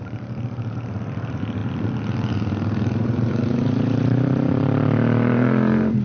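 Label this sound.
vehicle engine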